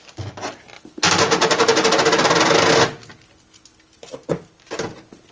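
A tool rattling rapidly and evenly, about twenty knocks a second, in one burst of a little under two seconds, with lighter knocks and clicks of parts being handled before and after it.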